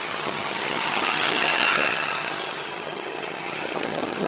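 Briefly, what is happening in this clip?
Jet engines of a twin-jet military transport climbing away after take-off.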